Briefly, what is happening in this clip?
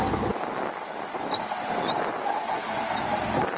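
Shantui crawler bulldozer's diesel engine running steadily under load as it pushes sand with its blade, a deep drone with a steady higher whine on top.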